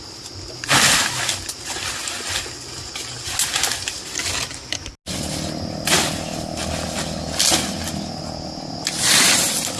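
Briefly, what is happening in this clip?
Irregular rustling, crinkling and handling noises, some louder and clustered.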